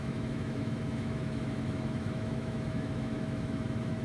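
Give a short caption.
Tractor and PTO-driven New Holland round baler running steadily while picking up and baling hay, an even machine hum with a few constant tones that never changes pace.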